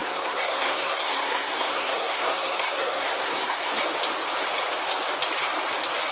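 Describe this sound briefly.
Steady rain falling on a surface, an even hiss with a few sharp ticks scattered through it.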